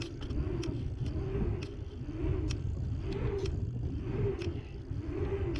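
Scott Scale 930 29er hardtail rolling over asphalt pump-track rollers, heard through an action camera's microphone under heavy wind rumble. The knobby tyres hum in a pitch that rises and falls about once a second with each roller, and the bike gives scattered sharp rattling clicks.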